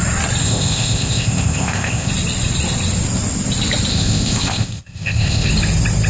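Steady high-pitched insect chorus with rows of short high chirps over a low outdoor rumble; the sound drops out briefly about five seconds in.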